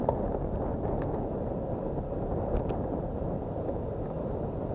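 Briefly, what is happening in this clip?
Wind buffeting a bicycle-mounted camera's microphone while riding, a steady low rumble, with a couple of faint ticks.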